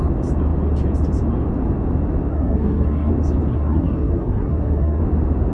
Yerevan, Arménie - Into the plane
Take off of the Aeroflot plane from Yerevan Armenia, Zvartnots airport, to Moscow Russia, Sheremetyevo airport.
Yerevan, Armenia, 15 September 2018, ~07:00